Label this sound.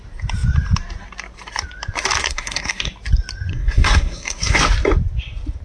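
plastic bag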